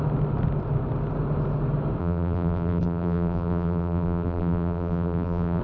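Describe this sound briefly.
Steady in-cabin drone of a car cruising at motorway speed, engine and tyre noise with a strong low hum, heard from inside the car.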